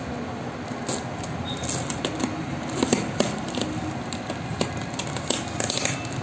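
Clear plastic parcel wrap and packing tape crinkling and crackling as fingers pick at and peel it off a cardboard box, in scattered bursts of crackles, busiest in the second half, over a steady background noise.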